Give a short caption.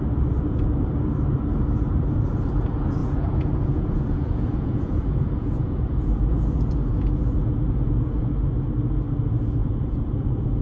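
A car driving on the road: steady engine and tyre rumble.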